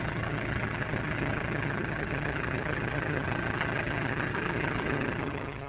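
A vehicle's engine idling steadily. It cuts off near the end.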